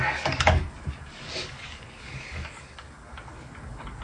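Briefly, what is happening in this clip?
Handling noise from plugging a prop's power cord back in: scattered clicks and knocks with rustling.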